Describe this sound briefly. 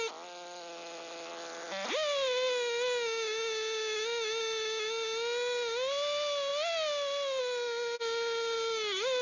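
Stihl chainsaw in an Alaskan mill running at full throttle through a log in a long rip cut, its whine wavering with the load.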